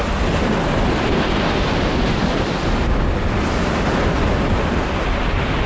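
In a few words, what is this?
ocean waves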